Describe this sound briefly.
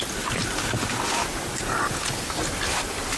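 Spotted hyena chewing and crunching on a giraffe carcass: irregular sharp cracks and clicks of biting on bone and hide.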